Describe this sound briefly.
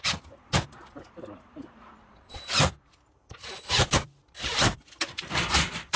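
Knocks, clicks and clatter from a cordless drill driving screws to fasten small wooden brackets to overhead wooden rafters.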